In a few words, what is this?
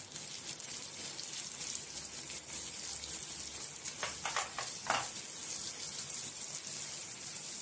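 frying fish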